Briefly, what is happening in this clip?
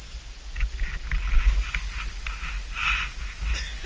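Wind rumbling on a helmet-mounted action camera's microphone, with intermittent scraping of skis on snow.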